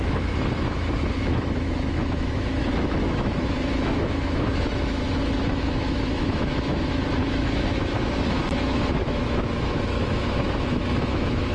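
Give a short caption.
Adventure motorcycle engine running at a steady cruise, with wind noise over the microphone.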